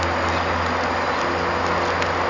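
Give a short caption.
SŽ class 342 electric locomotive standing with its equipment running: a steady whirring hum.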